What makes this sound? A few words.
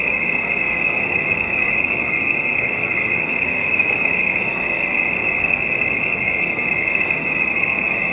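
insects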